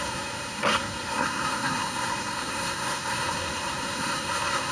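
Handling noise from a small package being worked open by hand: one sharp, loud click about a second in, a fainter click just after, then soft rustling and a small click near the end.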